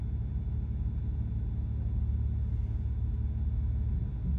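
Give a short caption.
Steady low rumble of a service bus driving, heard from inside the passenger cabin: engine and road noise, with a faint steady high whine.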